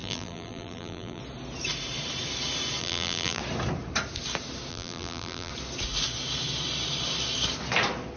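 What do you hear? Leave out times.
OREE Laser CNC fiber laser cutting steel plate.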